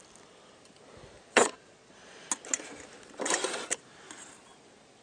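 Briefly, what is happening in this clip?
Stainless steel camping cookware clinking.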